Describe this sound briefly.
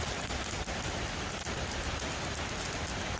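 Campfire crackling, with irregular sharp pops over a steady hiss.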